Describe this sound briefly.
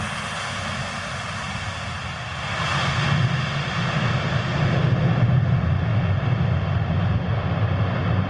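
Lockheed C-130J Super Hercules's four turboprop engines and propellers running as it lands on a grass strip.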